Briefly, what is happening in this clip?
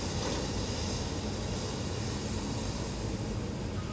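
Caterpillar 568 forest machine's diesel engine running steadily as the machine swings.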